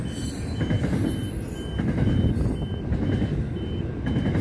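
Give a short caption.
Intermodal freight train of container wagons rolling past: a steady rumble of wheels on the rails with repeated knocks and occasional high-pitched squeals.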